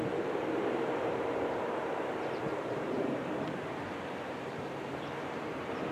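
Diesel locomotive of an approaching intermodal freight train, a steady engine drone and wheel-on-rail rumble.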